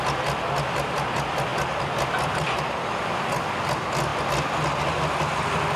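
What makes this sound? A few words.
tractor engine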